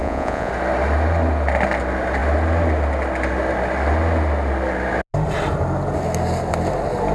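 Off-road 4x4 engine running under load in deep mud, swelling and easing every second or so. About five seconds in the sound breaks off sharply and picks up again on a UAZ-469's engine working through the mud.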